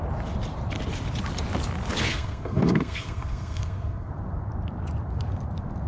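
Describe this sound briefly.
Handling noise as a spoon lure is worked free of a coho salmon's mouth with fingers and pliers: small clicks and rustles over a steady low rumble.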